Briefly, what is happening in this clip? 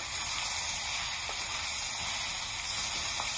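Egg fried rice with vegetables sizzling steadily in a hot black pan, with a few faint clicks.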